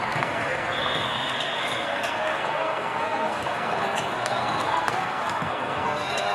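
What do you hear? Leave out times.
Din of a crowded indoor volleyball hall: many voices from players and spectators across the courts, with sharp hits of volleyballs being played.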